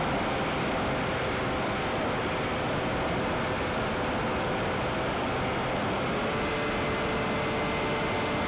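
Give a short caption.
Onboard audio of a Multiplex Xeno electric RC flying wing in flight: a loud steady rushing noise with a thin motor whine.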